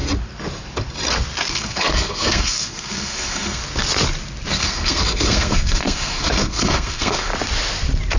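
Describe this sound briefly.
A steel pitchfork scraping and prying through loose roof gravel and old flat-roofing layers during a tear-off, with boots crunching on the gravel.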